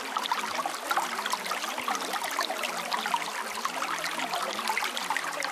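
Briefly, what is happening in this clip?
Running water trickling and babbling steadily, like a small stream, with many little splashes and gurgles.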